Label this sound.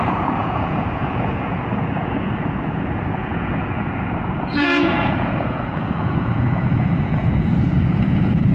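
light rail train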